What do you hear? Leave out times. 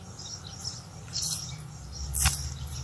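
Small birds chirping repeatedly in short calls over a low steady hum.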